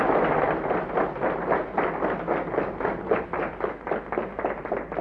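A group of people applauding, the clapping thinning out and fading toward the end.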